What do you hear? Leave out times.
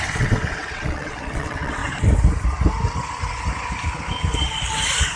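Road noise from a moving vehicle.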